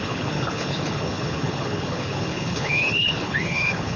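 Two short whistled animal calls about three seconds in, each rising in pitch, the second a little lower than the first, over a steady outdoor background hiss.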